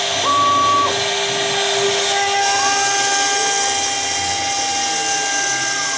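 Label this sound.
CNC router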